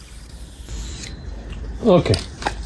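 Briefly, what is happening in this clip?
Aerosol can of vinyl and fabric spray hissing steadily as it is sprayed.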